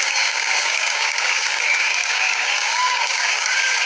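Crowd applause: many hands clapping at a steady, even level.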